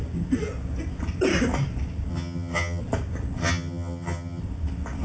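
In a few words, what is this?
cough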